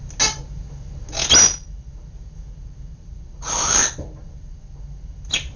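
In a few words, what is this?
parrot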